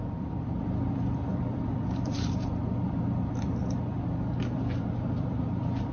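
Someone chewing a stick of beef jerky: a few short, scattered mouth clicks and smacks over a steady low hum.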